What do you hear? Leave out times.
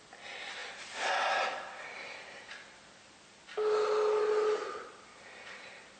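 Phone ringback tone as an outgoing call rings out.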